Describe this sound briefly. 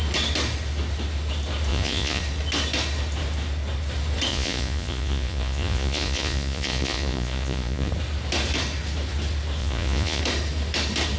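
Freight train's wagon wheels clacking over rail joints as the wagons roll past, sharp knocks in irregular groups over a steady low rumble.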